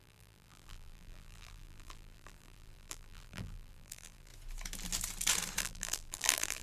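The wrapper of a 2023 Panini Certified Football card pack being torn open and crinkled by hand. The rustling starts about half a second in and is loudest from about the middle to near the end.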